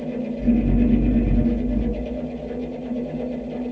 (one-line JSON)
{"title": "Kaliningrad, Russia, advertising board", "date": "2019-06-07 11:45:00", "description": "contact microphone on a base of mechanical advertising board", "latitude": "54.71", "longitude": "20.51", "altitude": "2", "timezone": "Europe/Kaliningrad"}